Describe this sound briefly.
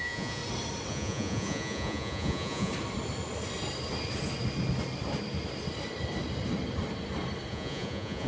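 Regional passenger train rolling slowly along a station platform.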